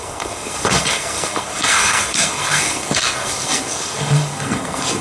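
Plastic K'nex rods and connectors clicking and knocking as they are handled and snapped together: a few scattered sharp clicks with a brief rustle of pieces, otherwise quiet.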